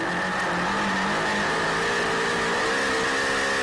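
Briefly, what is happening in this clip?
A dirt Modified race car's V8 engine at racing speed, loud and close as heard from on board the car.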